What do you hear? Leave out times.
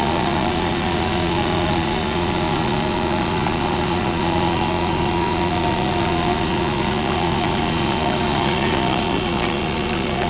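Electric air pumps for aerating fish tanks running with a steady drone. A constant low hum sits under a slightly wavering higher tone.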